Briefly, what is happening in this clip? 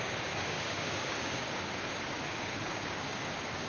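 Steady rush of fast-flowing creek water, an even hiss without let-up.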